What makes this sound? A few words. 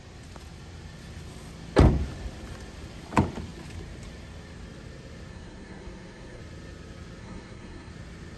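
car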